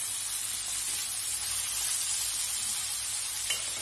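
Oil sizzling steadily in a wok as chopped tempe and melinjo skins stir-fry, with a couple of light clicks of the spatula against the wok near the end.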